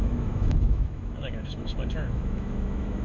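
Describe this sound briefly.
Car engine and road noise heard from inside the cabin while driving, a continuous low drone.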